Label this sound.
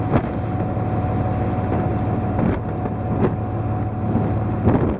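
boat engine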